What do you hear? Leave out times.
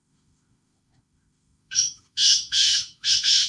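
Black francolin calling: a long run of harsh, rasping notes.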